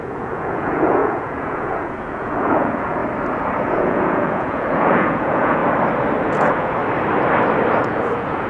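Jet noise of a B-1B Lancer's four General Electric F101 afterburning turbofans as the bomber flies past: a rough, continuous rumble that swells and eases in uneven waves.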